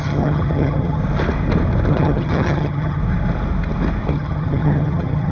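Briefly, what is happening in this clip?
Wind buffeting the microphone over a steady low rumble outdoors, with scattered knocks and scuffs of sneakers being handled and set down on wet paving stones.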